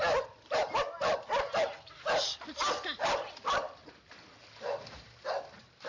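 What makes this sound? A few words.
dog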